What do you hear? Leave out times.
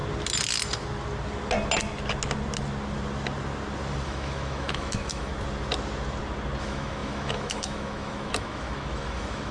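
Ratchet of a torque wrench being worked on a bolt.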